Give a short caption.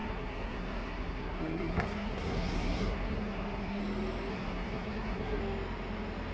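Sand truck's engine running as the truck moves slowly, with a steady hum.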